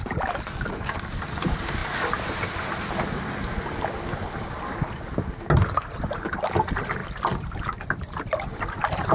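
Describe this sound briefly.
Kayak being paddled on a lake: water splashing and dripping off the paddle, with irregular knocks.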